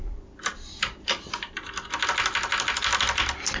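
Typing on a computer keyboard: a few separate keystrokes, then a quick run of key presses in the second half.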